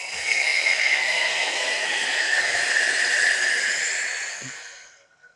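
A woman's long exhale blown out through the mouth: a breathy hiss with a faint whistling tone, lasting about five seconds and fading out near the end.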